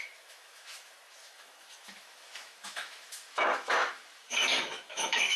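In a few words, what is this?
tiles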